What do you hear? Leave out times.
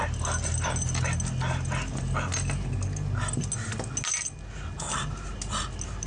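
A cat scuffling and rolling with a plush toy on a wooden surface: scattered soft taps, thumps and rustles of fur and fabric.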